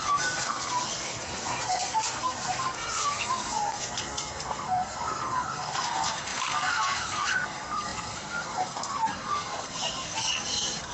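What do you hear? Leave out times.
Chickens clucking softly, many short, low calls overlapping throughout, some sliding up or down in pitch, with a few light clicks in between.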